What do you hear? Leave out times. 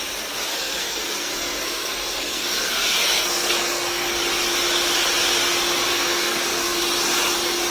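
Handheld hair dryer blowing steadily, with a low motor hum under the rush of air.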